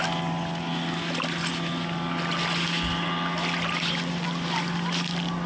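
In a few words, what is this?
motor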